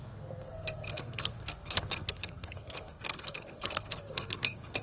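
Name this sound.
phone mount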